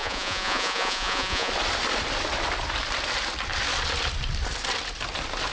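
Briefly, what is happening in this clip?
Palm fronds rustling and crackling as they are handled and tied onto a bamboo roof frame, over a steady hiss like rain.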